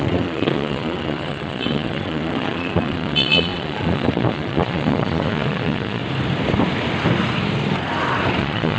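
Motorcycle riding through street traffic: engine and road rumble, with a short vehicle horn beep about three and a half seconds in.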